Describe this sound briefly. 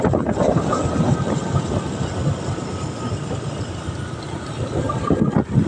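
On-board sound of a motorcycle being ridden along a road.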